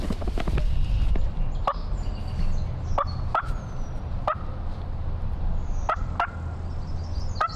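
Wild turkey calling: about seven sharp, short notes at uneven spacing over several seconds, over a low wind rumble, with small songbird whistles high above.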